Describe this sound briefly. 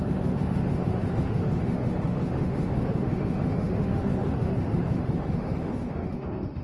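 John Deere 720 two-cylinder diesel tractor engine running steadily with a fast, even beat after its head gasket repair.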